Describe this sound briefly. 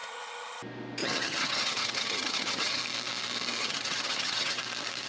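Flux-core MIG welding arc crackling and sizzling as Harbor Freight Vulcan .030 self-shielded wire is fed into a steel plate.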